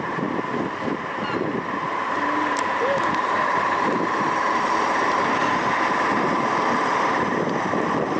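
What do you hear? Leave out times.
Locomotive-hauled passenger train creeping toward the listener, its locomotive giving a steady high hum over a low engine rumble that grows louder as it draws near.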